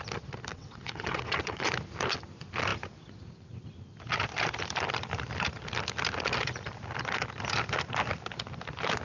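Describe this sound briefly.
Irregular rustling and crinkling close to the microphone, with many small clicks: things being handled and rummaged through, likely packaging.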